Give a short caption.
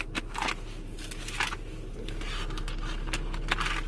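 Bible pages being leafed through: a string of short papery rustles, swishes and soft taps, over a low steady hum.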